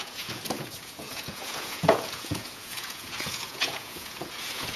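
Briard puppies scrabbling about in a wooden box: a run of light clicks and scratches from their claws and paws, with one louder sharp knock about two seconds in.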